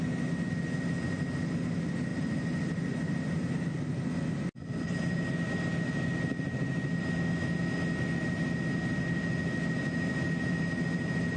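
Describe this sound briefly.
Helicopter cabin noise in flight: a steady dense drone with a constant high whine.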